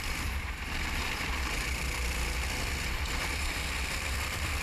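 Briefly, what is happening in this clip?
Racing kart's engine running on track.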